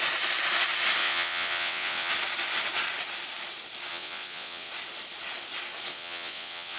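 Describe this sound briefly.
Gas torch flame hissing steadily as it heats the joint between a copper rigid coaxial transmission line and its flange for silver soldering.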